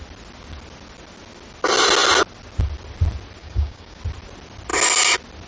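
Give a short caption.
Barn owl chicks giving rasping, hissing begging calls.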